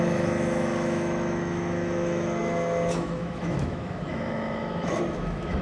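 Hydraulic iron chip briquetting press working: its hydraulic pump hums steadily in several tones as the ram presses metal chips in the mould, then the hum stops about halfway through. Sharp clunks of the ram and mould follow about halfway through and again near the end.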